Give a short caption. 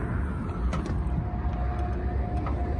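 Suzuki Swift hatchback tailgate being unlatched and lifted.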